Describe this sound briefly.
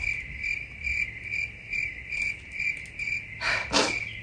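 Cricket chirping.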